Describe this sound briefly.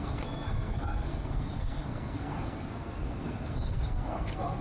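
Wind noise on the microphone with a few faint, short, high bird chirps, and a couple of sharp clicks from handling the camera.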